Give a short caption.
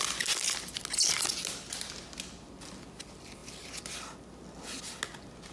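Trading card pack wrappers being torn open and crinkled, in two spells of loud crackling with a quieter stretch of cards being flipped through in gloved hands between them.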